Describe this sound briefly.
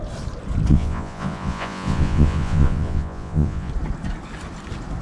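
Wind buffeting the microphone in uneven gusts, with a few light knocks and rattles as a foil pan of meat is lifted out of a vertical charcoal smoker.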